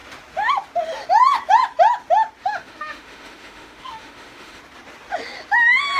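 Two women laughing hard in high-pitched bursts: a quick run of about three 'ha's a second from about a half to two and a half seconds in, then another laugh near the end.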